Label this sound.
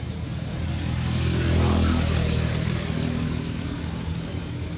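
vehicle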